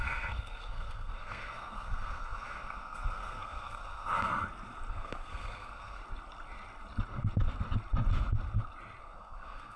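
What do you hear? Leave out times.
Kayak in breaking surf: water sloshing and slapping against the hull, with wind rumbling on the microphone.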